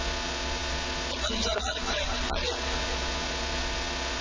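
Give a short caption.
Steady electrical mains hum from a public-address system.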